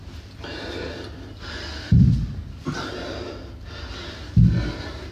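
A man breathing with effort through repeated dumbbell snatches, with two dull low thuds about two and a half seconds apart as the dumbbell is set down on the gym floor between reps.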